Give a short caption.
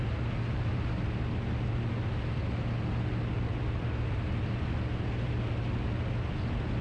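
Light single-engine floatplane in level flight: a steady engine-and-propeller drone under heavy wind rush on a camera mounted outside under the wing.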